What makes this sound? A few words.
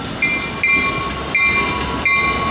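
diesel locomotive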